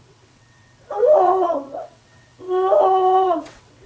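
Two drawn-out wordless vocal tones, each about a second long and about half a second apart, with a faint steady low hum underneath.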